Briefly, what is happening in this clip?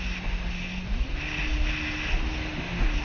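Yamaha jet ski engine running under way.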